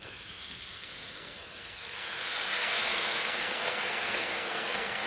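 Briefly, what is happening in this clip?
Whiskey poured into a hot cast-iron kazan of browned beef and spices, sizzling and steaming as it hits the hot metal. A short clink comes first.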